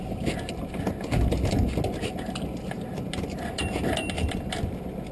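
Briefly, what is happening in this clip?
Scattered clicks and knocks of fishing tackle being handled aboard a small open boat, over steady low background noise.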